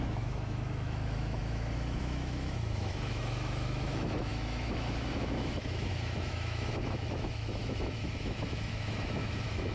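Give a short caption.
A small motorbike riding along city streets, heard from its handlebar-mounted camera: heavy, steady wind rumble on the microphone over the bike's running and road noise, with passing traffic.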